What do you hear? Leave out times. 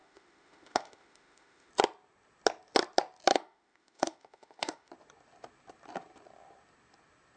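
Small thin-cardboard toy box being torn open along its zigzag perforated tear strip and its flap pulled open: irregular sharp clicks and snaps of card.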